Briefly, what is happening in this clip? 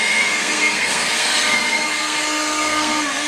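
Dewalt 20V brushless cordless leaf blower running at full speed with a steady whine and rush of air.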